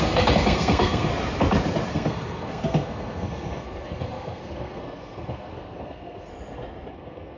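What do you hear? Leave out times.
JR Shikoku 8000 series electric limited express train passing at speed, its wheels clicking over the rail joints.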